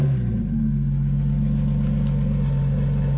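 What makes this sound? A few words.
car engine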